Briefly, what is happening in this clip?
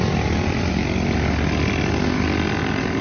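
A group of motorcycles and scooters riding past one after another, engine notes swelling as each passes and fading away.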